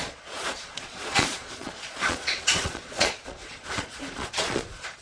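Cloth trousers being folded and tucked by hand on a tabletop: a series of short, irregular fabric rustles and brushes.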